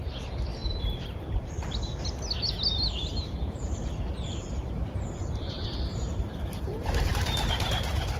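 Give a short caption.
Small wild birds chirping and twittering in short calls, over a low steady rumble of wind.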